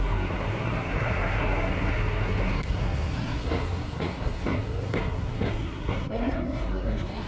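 City street ambience: a steady low rumble of traffic for about three seconds. It then changes abruptly to background voices mixed with short clattering sounds.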